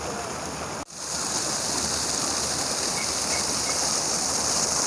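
Water fountain jets falling and splashing into the basin: a steady rushing hiss that gets louder from about a second in.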